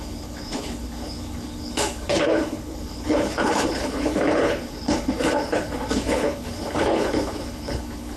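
A small dog knocking, pushing and mouthing a plastic jar on a floor mat: a run of irregular plastic knocks and scraping clatters, busiest in the middle, with a faint steady hum underneath.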